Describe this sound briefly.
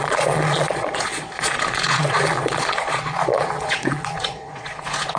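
Close-up eating sounds of a burger being chewed.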